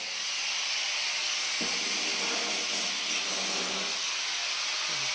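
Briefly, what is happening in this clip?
Angle grinder running and grinding on steel roof framing, with its loudness dipping and swelling as it bites.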